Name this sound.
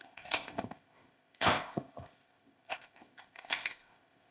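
toy dart gun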